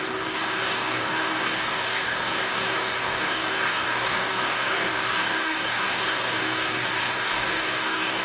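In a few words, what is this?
shop vacuum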